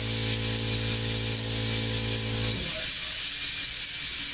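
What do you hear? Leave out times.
High-speed NSK Presto air-turbine handpiece whining at a high pitch while its bit stipples a wooden rifle buttstock, the pitch wavering slightly as the bit meets the wood.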